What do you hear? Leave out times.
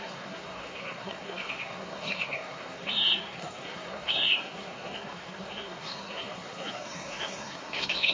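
Small forest stream running over rock ledges and little cascades, a steady rush of water.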